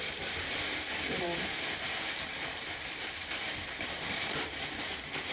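Clear plastic packaging bag crinkling as it is handled and pulled off a cap: a steady rustle with two louder crackles near the end.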